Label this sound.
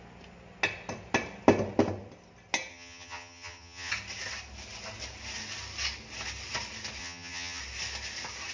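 mixing bowl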